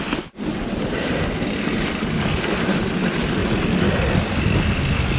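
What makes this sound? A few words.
wind noise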